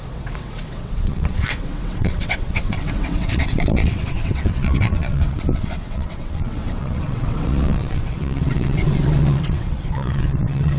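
Small long-haired dogs panting and moving about close to the microphone, getting louder about a second in, with scattered knocks and rustles.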